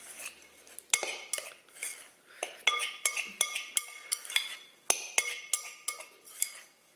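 Steel table knife knocking and scraping against a glass mixing bowl as it cuts through crumbly pie dough. The strikes come irregularly, a few a second with short pauses, and many leave a brief ringing tone from the glass.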